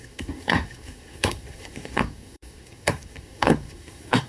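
Silicone pop-it fidget toy's bubbles pressed in one after another with the fingertips, each giving a sharp pop, about one every three-quarters of a second.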